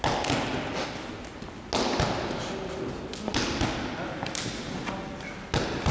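Sparring contact in a large echoing hall: a handful of sharp slaps and thuds from arms striking and blocking and feet landing on gym mats, irregularly spaced, each ringing out briefly.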